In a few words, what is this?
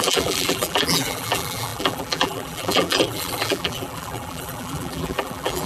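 hand tools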